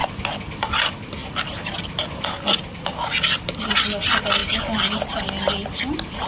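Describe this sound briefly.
Metal spoon stirring and scraping a thick barfi mixture of mawa and paneer around a kadhai: quick, irregular scrapes and clicks of the spoon against the pan.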